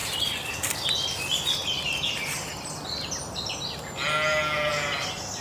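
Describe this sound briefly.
Woodland birds chirping and singing.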